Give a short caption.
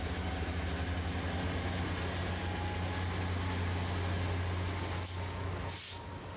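Caltrain diesel locomotives in a meet at a station, F40PH #908 drawing in on the near track: a steady deep diesel engine rumble throughout.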